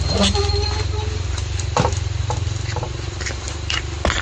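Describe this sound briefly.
Light, irregular footsteps of sandals on a dry dirt path, with small taps and knocks, over a faint low rumble.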